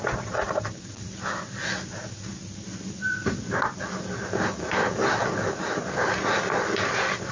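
Hands crushing and crumbling soft blocks of Reform gym chalk into a bed of chalk powder: dry crunching and sifting, with scattered sharp crackles and a louder crack about four seconds in.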